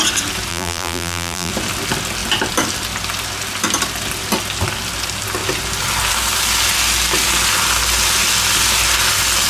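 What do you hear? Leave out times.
Strips of gyros meat and onions sizzling steadily in a frying pan.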